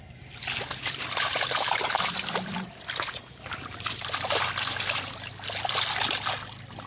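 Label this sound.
water splashing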